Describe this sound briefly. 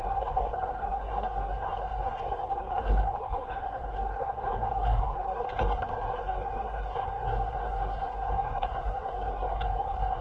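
Electric motor of an electric-powered Allis-Chalmers Model G tractor running with a steady whine while it pulls a basket weeder through the rows. Underneath is a low rumble, with occasional knocks and clatter.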